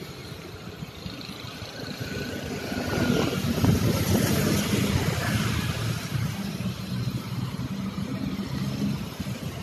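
Busy street traffic: motor scooters and cars running past close by, their engines swelling loudest about three and a half seconds in as scooters go by.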